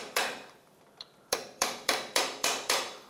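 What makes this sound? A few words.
hammer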